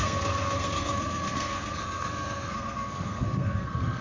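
Freight train rolling away, its low rumble slowly fading, with a steady high tone from the grade-crossing warning bell ringing over it.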